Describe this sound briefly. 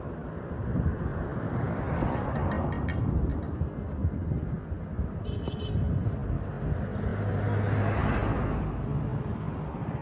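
Road traffic passing close by: vehicles swell and fade as they go by.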